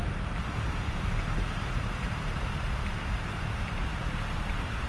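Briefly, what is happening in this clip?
Wind buffeting the microphone as a steady low rumble.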